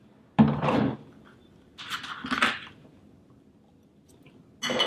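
A woman eating at a table, making three short sounds: brief hums or murmurs and mouth noises as she takes a bite. The first comes about half a second in, the second about two seconds in, and the last near the end.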